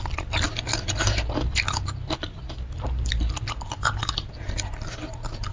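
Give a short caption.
Close-miked chewing and crunching of a mouthful of rice and side dishes, with many sharp, irregular mouth clicks.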